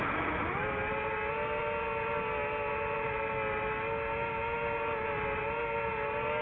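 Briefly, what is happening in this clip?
DJI FPV drone's propellers and motors whining steadily in flight.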